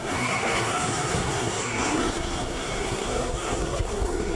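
Premier Rides linear-induction-motor launched roller coaster train starting its launch with a sudden jolt. It then runs fast with a loud, steady rumble of wheels on the track and a steady hum underneath.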